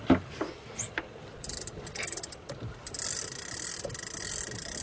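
Big-game conventional fishing reel being cranked, its gears ticking quickly and evenly as it winds in slack line that has broken off. A few separate knocks come first, and the steady ticking starts about a third of the way in.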